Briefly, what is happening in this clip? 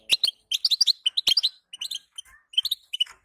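European goldfinch twittering: rapid, high chirps in quick phrases broken by short pauses.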